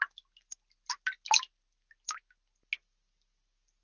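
An irregular scatter of short drip-like plinks and clicks, about ten in the first three seconds.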